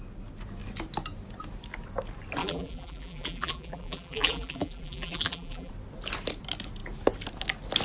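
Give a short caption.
Clear slime mixed with red glitter slime being squished, stretched and pressed by hand in a bowl.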